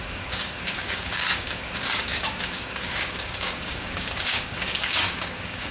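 Foil wrapper of a Panini Contenders football card pack being torn open and crinkled by hand, in an irregular run of crackling bursts, loudest near the end as the cards are pulled free.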